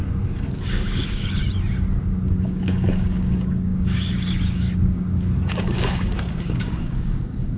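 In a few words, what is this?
fishing reel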